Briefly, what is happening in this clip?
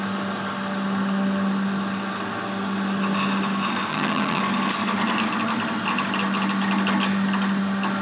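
Metal-cutting band saw cutting through a bundle of steel pipes: a steady motor hum under the continuous grinding of the blade in the steel.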